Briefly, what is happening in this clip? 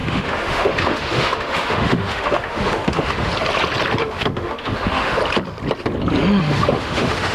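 Wind buffeting the microphone over choppy lake water splashing and slapping against a plastic kayak as it is paddled.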